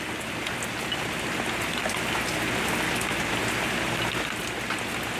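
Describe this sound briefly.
Steady heavy rain falling, a dense hiss with scattered sharp ticks of drops striking nearby surfaces.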